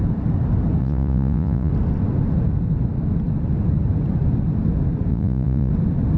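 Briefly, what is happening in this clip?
Steady engine and rushing-air noise inside the cabin of a British Airways Airbus A380 in its initial climb after takeoff, heard from a window seat over the wing. Its four Rolls-Royce Trent 900 turbofans are running at climb power, giving a deep, even rumble that holds at the same level throughout.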